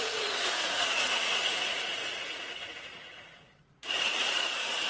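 Ozito 850-watt corded reciprocating saw running free, blade in the air, with a steady whine. From about two seconds in it slows and fades as the variable-speed trigger is eased off, nearly stopping, then just before four seconds it cuts back in suddenly at full speed.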